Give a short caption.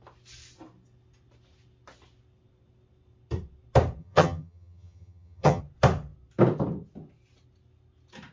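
Several sharp knocks on the wooden countertop in two quick groups.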